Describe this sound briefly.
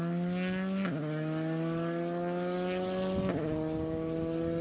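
Rally car engine accelerating hard up through the gears.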